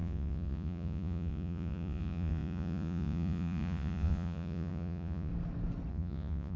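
Steady low hum of air-conditioner outdoor units running, loudest about two and a half to four and a half seconds in, over low wind rumble on the microphone. A single short knock about three and a half seconds in.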